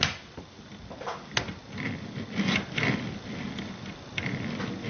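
ScaleTrains HO scale F68AH bulkhead flat car pushed by hand along model track: faint rolling and rubbing of its wheels and trucks on the rails, with a few sharp clicks.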